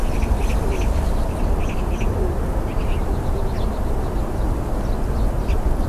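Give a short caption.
A steady low rumble.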